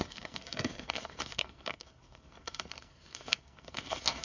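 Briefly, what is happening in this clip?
Wrapper of a pack of baseball cards crinkling as it is torn open and the cards are slid out. The crackling comes and goes.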